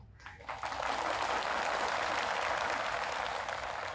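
Crowd applauding, starting about a second in, running steadily and easing off slightly near the end.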